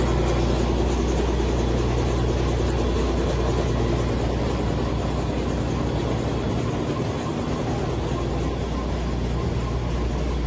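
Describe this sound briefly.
2003 Terex Pegson Metrotrak mobile jaw crusher running, its diesel power unit going steadily.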